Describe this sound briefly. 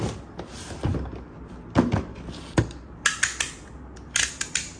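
Hands opening and handling a cardboard toy box and its cardboard insert: a busy, irregular run of clicks, taps and thunks of cardboard flaps and packaging being worked.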